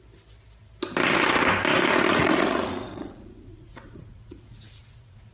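Spring door stop twanged by a puppy, a loud buzzing boing about a second in, set off again almost at once and dying away over about a second and a half.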